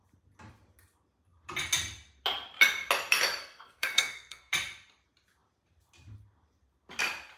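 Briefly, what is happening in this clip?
Glass jars, small containers and lids clinking and knocking together as they are lifted out of a dishwasher rack and set down, in scattered clusters.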